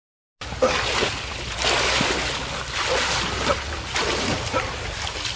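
A moment of dead silence, then a steady rushing noise like wind on the microphone, with small scattered knocks and a low hum underneath.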